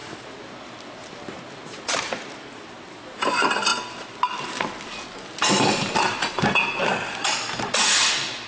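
Heavy iron cylinder liners and the liner puller clanking and scraping as a pulled liner from a Caterpillar 1693 engine block is lifted out and set down with the others. A few single knocks at first, then a quick run of clanks near the end.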